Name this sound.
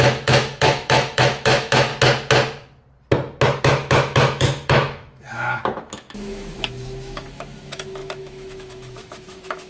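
hammer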